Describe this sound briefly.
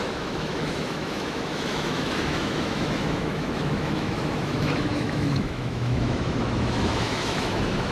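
Waves washing and breaking against jetty rocks, with wind buffeting the microphone.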